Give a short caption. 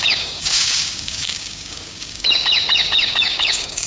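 Birds chirping outdoors in two quick trains of short, repeated high notes, over soft swells of noise.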